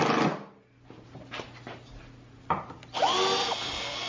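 A cordless impact driver hammering its bit against a steel bar is the loudest sound, and it stops about half a second in. About three seconds in, after a click, a cordless drill starts up: its motor whine rises, then settles into a steady run as it spins the bit on the steel bar.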